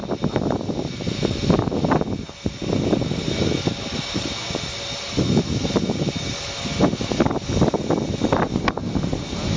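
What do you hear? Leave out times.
Wind gusting across the microphone, a rumbling noise that rises and falls irregularly.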